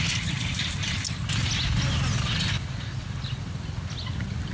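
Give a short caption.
Wind rumbling on the microphone, with faint scattered clicks and rustles as a cast net and its sinkers are gathered up by hand.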